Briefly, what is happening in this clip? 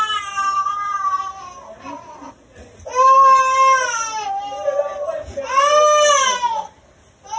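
An infant crying in a string of long, high wails, about five of them, broken by short catches of breath.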